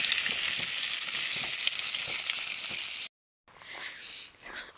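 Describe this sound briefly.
Chops sizzling in a frying pan on a portable gas camp stove.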